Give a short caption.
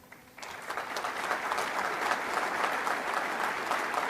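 Audience applauding.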